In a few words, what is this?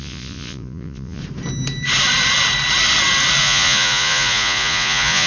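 polisher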